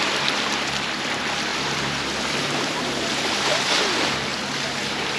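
Waves washing onto the beach: a steady rushing sound, with a low hum underneath.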